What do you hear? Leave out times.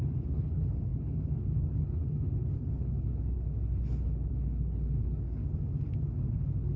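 Steady low rumble of road and engine noise heard inside a passenger van's cabin while it drives at highway speed, with a few faint clicks from the cabin.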